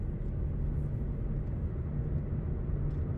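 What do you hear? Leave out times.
A car's engine and tyres heard from inside the cabin while driving at speed, as a steady low rumble.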